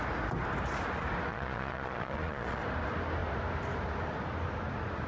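Doors of a 2017 Toyota Sequoia SUV being handled: two short knocks about half a second apart, the second louder, then a steady background hiss.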